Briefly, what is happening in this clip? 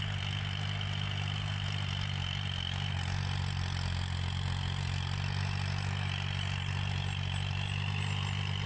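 Kubota compact tractor's diesel engine running steadily under load while it drives a rear rotary tiller through paddy stubble.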